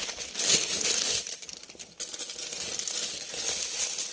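Clear plastic storage bags of folded clothes crinkling and rustling as they are handled and pulled from a shelf, with a short lull about halfway through.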